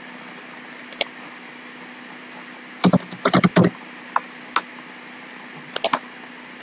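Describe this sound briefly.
Computer mouse clicks and keyboard key presses: scattered single clicks.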